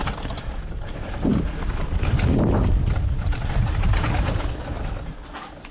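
Mountain bike rolling fast down a dirt trail: tyres running over dirt and leaf litter, with the bike rattling and knocking over bumps throughout. Two brief low hoot-like sounds come about a second and a half and two and a half seconds in.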